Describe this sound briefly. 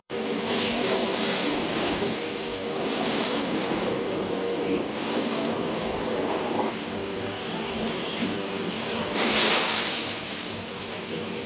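Hoover Breeze Evo bagless upright vacuum cleaner running, a steady motor hum with louder, hissier surges now and then as it works across the floor.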